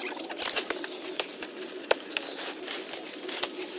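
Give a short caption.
Dense undergrowth being hacked and torn down by hand with a knife: leaves and branches rustle and thrash, with many sharp, irregular snaps and chops of twigs and stems.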